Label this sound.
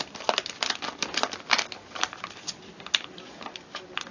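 foil packet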